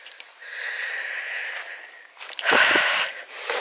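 A person breathing in twice through the nose to catch a scent, the smell of mint. The first breath is soft, about a second in, and a louder, longer one follows about two and a half seconds in.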